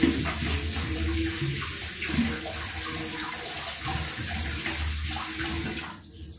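Water running from a tap into a sink, a steady splashing that shuts off about six seconds in.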